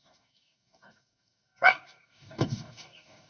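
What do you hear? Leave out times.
Border collie puppies play-fighting on a wooden deck: scuffling paws and bodies knocking on the boards.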